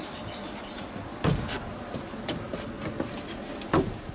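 Knocks and thuds of bags and belongings being set down and handled on a wooden bed platform. Two heavier thuds, about one and a half seconds in and near the end, with lighter clicks between them, over a steady background hiss.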